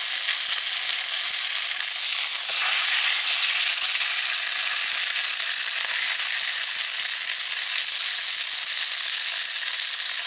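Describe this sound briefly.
Scored pork belly frying in a pan, its fat sizzling with a steady, even hiss.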